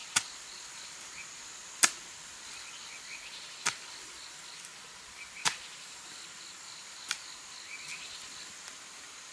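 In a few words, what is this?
clicks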